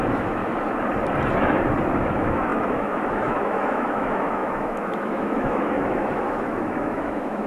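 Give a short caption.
Three-cylinder LMS Jubilee class steam locomotive 5690 Leander working hard at a distance.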